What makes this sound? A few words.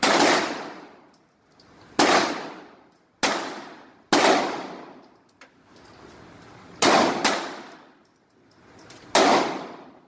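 pistol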